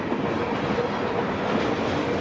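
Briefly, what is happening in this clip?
Norfolk Southern freight train of container flatcars rolling past close by: a steady rumble of wheels on rail with a rhythmic clickety-clack over the joints, and a steady tone running through it.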